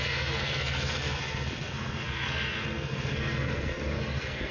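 Long Island Rail Road diesel locomotive and its coaches passing with a steady engine drone and wheel noise, fading as the train moves away.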